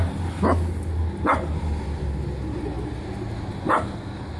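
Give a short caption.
Miniature dachshund barking: about a dozen single sharp barks at irregular gaps, some in quick pairs.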